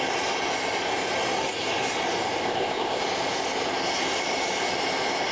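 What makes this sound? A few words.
gas torch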